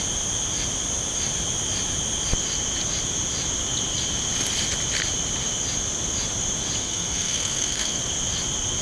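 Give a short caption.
Night insect chorus.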